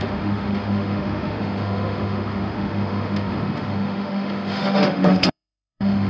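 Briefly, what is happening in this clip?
Caterpillar 3126 six-cylinder diesel of a refuse truck idling steadily.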